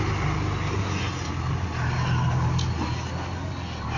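Loaded dump truck's diesel engine running steadily at low speed as the truck moves slowly away.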